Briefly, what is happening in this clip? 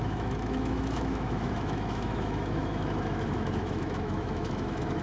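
Off-road vehicle's engine running steadily at low revs, heard from inside the cabin as it creeps over a rough, muddy track, with light clattering from the body and interior.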